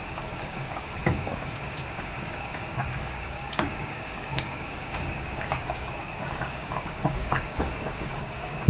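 A pot of pork belly and hard-boiled eggs in caramel and coconut-juice braising liquid simmering, with scattered small bubbling pops, as a wooden spatula stirs through it. A short low thump near the end.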